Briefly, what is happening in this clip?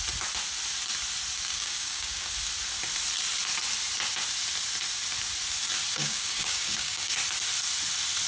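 Bacon strips sizzling as they fry in a pan.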